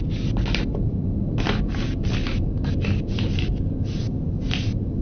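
Sheet of A4 paper rustling and crinkling as it is folded and creased by hand: a run of short, irregular crisp rustles.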